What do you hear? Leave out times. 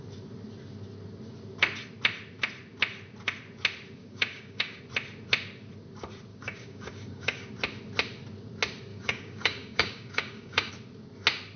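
Kitchen knife slicing bitter gourd (ampalaya) on a cutting board.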